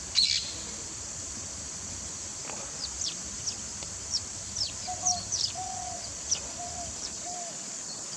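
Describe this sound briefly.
Wetland birds calling over a steady high hiss.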